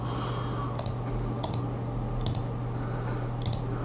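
Computer mouse buttons clicking: four quick pairs of clicks, spaced about a second apart, over a steady low hum.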